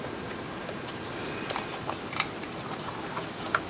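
A handful of small, scattered clicks and taps from the EEW Nano electric spinner's flyer being fitted back into its maidens by hand, its bearings seating into fabric-lined channels; the motor is not running.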